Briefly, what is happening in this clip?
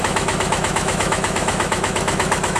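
Vintage tractor engine running steadily with an even, regular firing beat.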